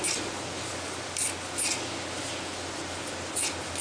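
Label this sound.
fabric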